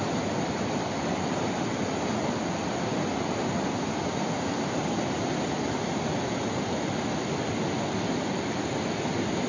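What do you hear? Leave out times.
Steady rushing of a swollen, fast-flowing river in flood.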